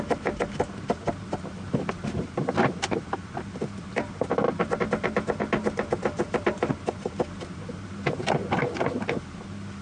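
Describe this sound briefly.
Kitchen knife chopping a tomato on a cutting board: runs of rapid knife taps on the board, with sparser single taps between them.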